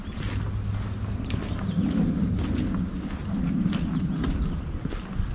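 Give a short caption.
Footsteps of someone walking on a concrete sidewalk: quiet, regular shoe steps at a steady walking pace over faint outdoor background.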